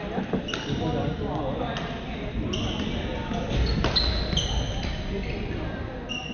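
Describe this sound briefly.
Badminton being played in a large gym hall.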